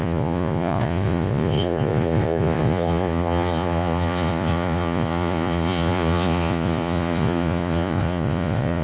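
Water running and trickling in shallow coral frag holding tanks, with scattered small drips and splashes over a steady low hum.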